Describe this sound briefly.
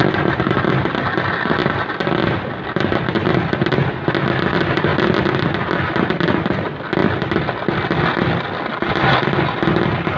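Kerala festival fireworks (vedikettu): a dense, unbroken barrage of firecracker bangs that run together into a continuous rattling din, without any pause.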